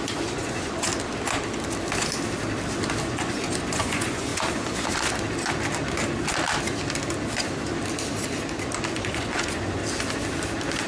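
Scattered light clicks and taps of plastic as the pi-top laptop case's keyboard module and cables are handled and fitted, a few sharper clicks standing out, over a steady low hum.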